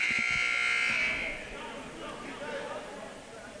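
Basketball gym scoreboard horn sounding once, a steady high buzz lasting about a second and a half, signalling the end of a timeout. Faint crowd chatter in the gym follows.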